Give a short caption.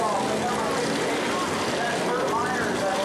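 Tour-Type Modified race cars' engines running and revving at low speed under caution just after a crash, with voices mixed in over them.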